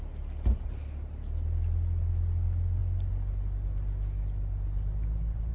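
GMC Sierra AT4 pickup's engine running with a steady low rumble from about one and a half seconds in. A single sharp thump comes about half a second in.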